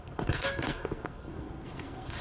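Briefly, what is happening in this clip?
A single sharp shot from a Benjamin Marauder Woods Walker .22 pre-charged pneumatic air gun.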